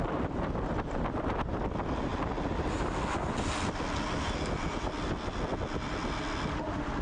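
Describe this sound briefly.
Loud, steady wind buffeting the microphone of a camera on a moving gravel bike.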